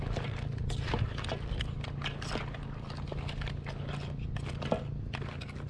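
Hard crab shells clattering and knocking against a large metal wok as a wooden spatula stirs and turns cooked crabs with corn in sauce: irregular clicks, knocks and scrapes, over a steady low hum.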